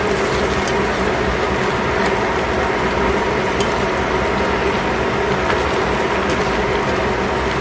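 Chicken pieces simmering in liquid in a stainless steel pot: a steady bubbling hiss over a steady hum, with a few faint clicks of tongs against the pot.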